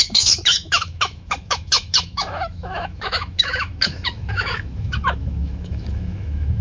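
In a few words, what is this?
monkey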